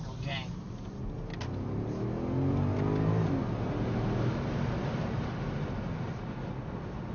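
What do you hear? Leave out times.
Porsche Panamera S's 4.8-litre V8 heard from inside the cabin as the car pulls away and accelerates.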